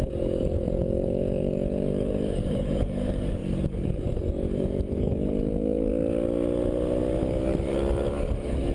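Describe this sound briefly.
BMW 650GS motorcycle engine under way, heard from on board, its revs rising and falling again and again as the throttle is opened and closed, over a steady low wind rumble.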